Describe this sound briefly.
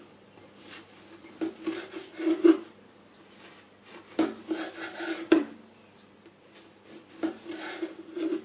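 Long kitchen knife sawing through a freshly baked soft yeast-bread loaf on a wooden cutting board, one slice after another. About seven cuts, each a short rasp of back-and-forth strokes, several ending in a knock of the blade on the board.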